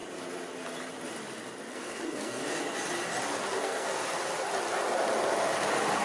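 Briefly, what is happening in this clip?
Model railway train running on the track: a steady mechanical whirr of the locomotive's electric motor and rolling wheels.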